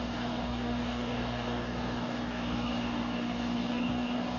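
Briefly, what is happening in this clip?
New Holland 8080 combine harvester's diesel engine running steadily at an even speed, with a strong low hum.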